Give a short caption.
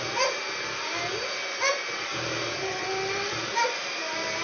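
Electric hand mixer running steadily as its beaters whip cream cheese batter and eggs in a stainless steel bowl.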